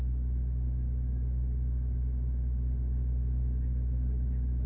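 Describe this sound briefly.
Steady, loud drone of a turboprop airliner's engines and propellers heard inside the passenger cabin in cruise, a deep even hum that does not change.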